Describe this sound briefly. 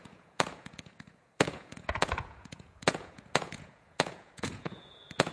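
Fireworks display firing in rapid succession.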